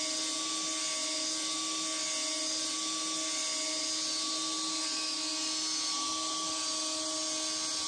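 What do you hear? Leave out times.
DeWalt DWP-611 router, running as the spindle of an X-Carve CNC machine on speed setting 2, with a steady whine while a 1/8-inch two-flute carbide endmill takes dry, shallow roughing passes in 6061 aluminium.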